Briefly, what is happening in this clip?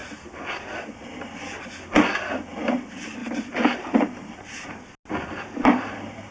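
Handling noise of a sewer inspection camera's push cable being pulled back by hand: irregular rubbing and soft knocks.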